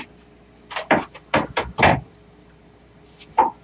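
Handling noises from a reflector telescope tube being shifted in its loosened tube rings on an equatorial mount: a quick series of knocks and scrapes over the first two seconds or so, the loudest about two seconds in, and another knock near the end.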